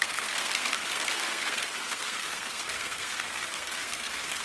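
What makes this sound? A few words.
rain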